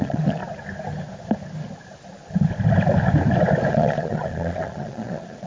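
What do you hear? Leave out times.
Scuba diver's breathing heard underwater.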